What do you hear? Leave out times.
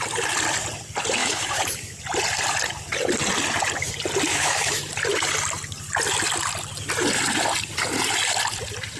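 Legs wading through shallow river water.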